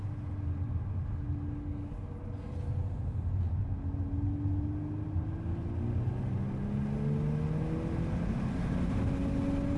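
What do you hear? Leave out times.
2022 Volkswagen Golf R (Mk8) heard from inside the cabin on track, its turbocharged four-cylinder under hard acceleration with loud wind and road noise.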